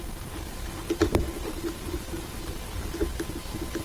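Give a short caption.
A craft knife cutting around the seam of a cardboard tube: a continuous rough scraping and rubbing.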